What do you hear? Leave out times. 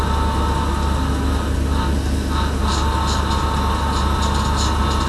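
Steady low electrical hum in the driver's cab of a Z 6400 electric multiple unit standing still, with no traction noise.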